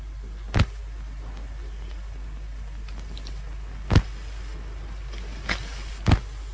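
Steady low electrical hum under an even hiss, broken by sharp pops: one just under a second in, one about four seconds in, and two close together near the end.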